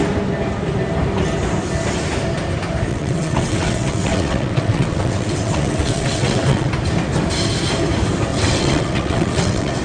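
Tobu Skytree Line train running past at ground level, a steady rumble with its wheels clicking over the rail joints, the clicks coming thicker in the second half.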